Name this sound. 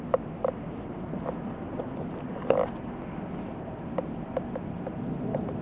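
camera handling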